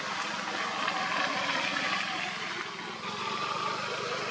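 A motor vehicle's engine running nearby as a steady drone that swells and eases.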